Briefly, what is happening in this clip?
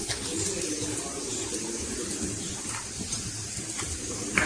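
Water poured from a steel tumbler into a kadai of hot rasam, with a sharp splash as it goes in.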